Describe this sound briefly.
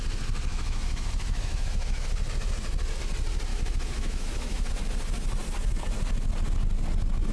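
Robert Dollar #3 steam locomotive running past at close range, loud, with a rapid clatter over a steady low rumble.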